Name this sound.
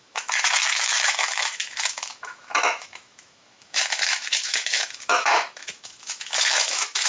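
booster wrapper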